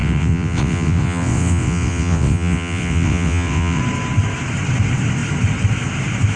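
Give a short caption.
Wind buffeting the microphone, an uneven low rumble.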